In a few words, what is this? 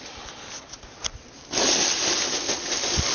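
plastic bag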